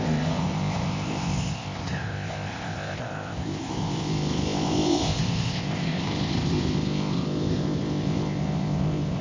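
Motor vehicle engines running, their pitch rising and falling.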